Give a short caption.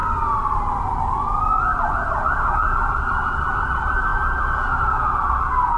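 Emergency vehicle sirens wailing, at least two overlapping, each slowly falling in pitch and sweeping back up, over a low rumble.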